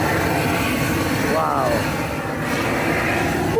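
Propane torch flame running with a steady rushing noise as it singes the hair off a wild hog carcass.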